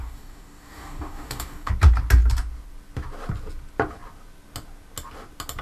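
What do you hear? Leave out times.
Typing on a computer keyboard: irregular key clicks.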